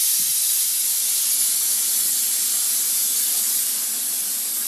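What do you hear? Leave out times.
Air-ride suspension letting compressed air through its valves and lines.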